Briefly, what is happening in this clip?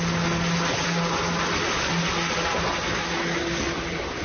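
Twin-engine turboprop airplane at takeoff power, its propellers giving a steady loud drone as it starts its takeoff roll.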